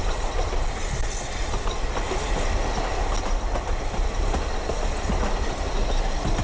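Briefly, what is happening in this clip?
Narrow-gauge railway carriage in motion: a steady rumble and clatter of wheels on rails.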